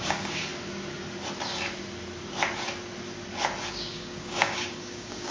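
Kitchen knife slicing peeled raw mango on a wooden cutting board, each cut ending in a sharp tap of the blade on the board, roughly one a second.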